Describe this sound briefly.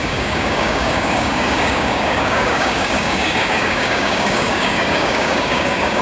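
Empty centerbeam flatcars of a freight train rolling past close by: a steady, loud rumble and rattle of steel wheels on the rails.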